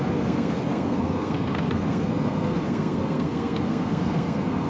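Steady cabin noise of an Airbus A320 on final approach, the engines and the rush of air over the wing heard from a window seat. Faint light ticks come and go over it.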